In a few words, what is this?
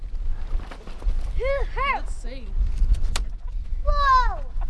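chicken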